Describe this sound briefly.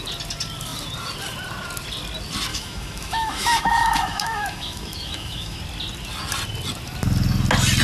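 A cleaver chopping raw pork on a wooden cutting board.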